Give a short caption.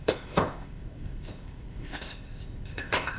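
Hand tools and small wooden parts being picked up and set down on a wooden workbench.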